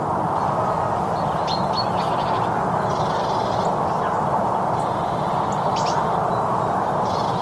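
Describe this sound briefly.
Birds calling now and then, short calls and chirps scattered through, over a steady rushing background noise.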